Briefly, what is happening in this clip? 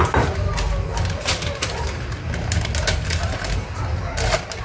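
Stainless steel saucepan being handled on a kitchen counter while paper is pressed in to line it.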